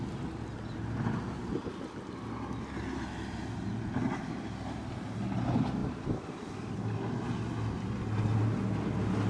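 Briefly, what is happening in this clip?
Outboard engines of center console boats running past at speed, a steady drone that shifts in pitch, with wind on the microphone.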